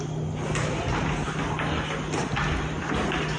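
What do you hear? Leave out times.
Closet door being opened.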